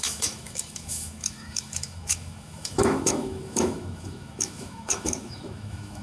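Handling noise of a handheld phone: scattered light clicks and taps, with two louder knocks about three and four seconds in.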